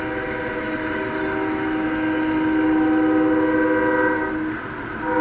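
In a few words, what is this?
train horn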